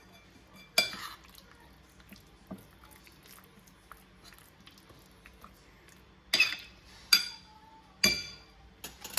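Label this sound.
spoon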